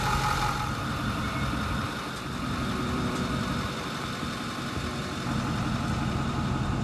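Truck engine idling steadily with a low, even hum.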